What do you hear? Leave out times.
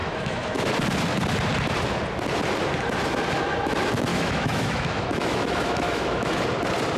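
Fireworks display firing without a break: a dense, rapid run of bangs and crackles as shells and comets burst overhead.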